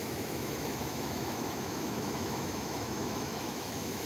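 Steady, even hiss of background noise with no distinct events standing out.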